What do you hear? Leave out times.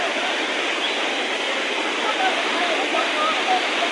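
Steady rush of a mountain stream pouring over rocks close by, with a crowd's voices talking faintly over it.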